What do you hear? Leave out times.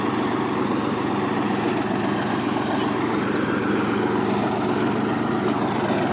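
John Deere 5103S tractor's three-cylinder diesel engine running steadily under load as it pulls a tine cultivator through the soil between sugarcane rows.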